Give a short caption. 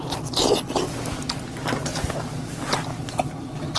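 Close-up chewing and lip-smacking as a wood-grilled oyster is eaten.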